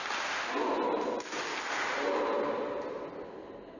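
A group of people clapping together in a burst of applause, with voices cheering in it. It starts suddenly and dies away over about three seconds.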